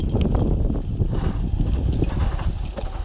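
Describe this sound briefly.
Mountain bike rolling fast down a rough dirt trail: a steady low rumble of tyres and wind on the microphone, with frequent knocks and rattles as the front suspension fork and frame take the bumps.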